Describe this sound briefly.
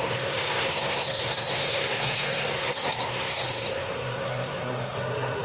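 A steady low machine hum.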